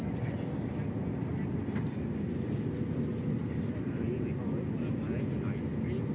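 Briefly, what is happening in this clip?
Airliner cabin noise in cruise: a steady, loud low rumble of engines and rushing air, with a thin steady hum running through it.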